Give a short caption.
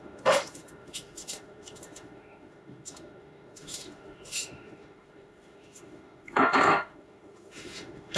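Crockery handling: a bowl of seasoning tipped and tapped over shrimp in a glass bowl.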